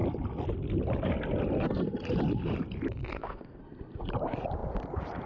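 Glacial stream water splashing and gurgling right around a camera held at and under the surface, with choppy slaps and sloshes. The sound goes dull and muffled at the start as the camera goes under the water.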